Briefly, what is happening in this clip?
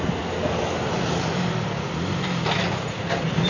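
A motor engine running steadily.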